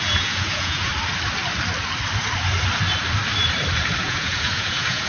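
Steady outdoor street ambience: an even hiss over a low rumble of traffic.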